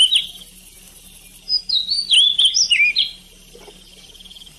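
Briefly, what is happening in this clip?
Oriental magpie-robin (kacer) singing.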